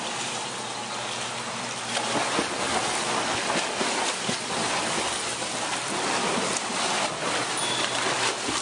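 Water splashing and churning from a swimmer's flutter kick and one-arm freestyle pull while holding a kickboard, a steady wash of splashing with many short splashes.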